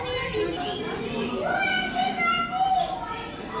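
Children talking and calling out, with one drawn-out high-pitched call about halfway through.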